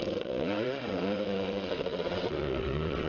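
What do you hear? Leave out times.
Trail dirt bike engine heard close up from the bike being ridden, revving hard, its pitch climbing and dropping again and again as the rider throttles up and changes gear.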